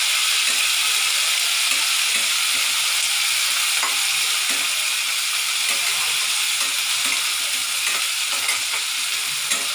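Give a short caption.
Chopped onion and tomato sizzling steadily in hot oil in a pan on a gas stove, stirred with a spatula that scrapes and knocks against the pan now and then.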